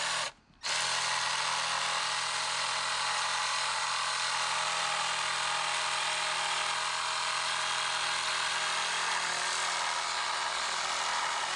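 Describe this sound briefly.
Cordless drill running almost continuously as it bores into a pine board, with a steady motor hum.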